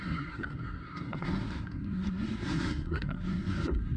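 A few sharp clicks and knocks with a short rustle, from gear being handled on a boat, over a steady low hum.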